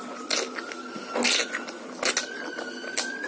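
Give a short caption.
A child slurping and chewing instant noodles close to the microphone.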